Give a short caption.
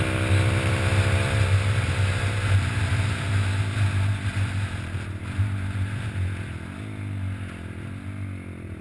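Pit bike's single-cylinder engine under way, its pitch climbing through each gear and dropping back at the shifts.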